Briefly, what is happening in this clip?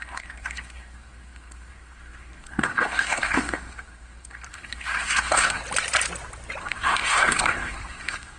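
Hands sloshing and splashing in shallow muddy water in irregular bursts as they grope through the mud for fish, with a couple of sharper slaps.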